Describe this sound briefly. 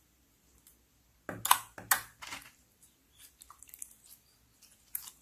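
Clear slime being squeezed and folded by hand, giving crisp clicking and popping sounds. The clicks come in several quick runs with short quiet pauses between them.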